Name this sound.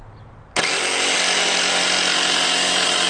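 jigsaw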